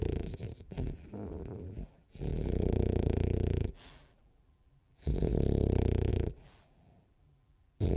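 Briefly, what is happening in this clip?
French bulldog snoring hard in its sleep.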